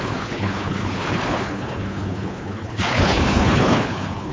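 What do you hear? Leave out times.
Wind buffeting the microphone over sea water washing.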